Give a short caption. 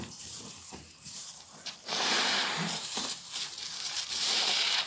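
Hands squeezing and kneading a suds-soaked sponge in soapy water: wet squelching and crackling foam, with a few louder swells of hissing water as the sponge is pressed.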